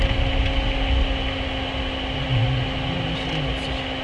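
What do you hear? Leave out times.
Vehicle driving noise as picked up by a dashcam inside a car.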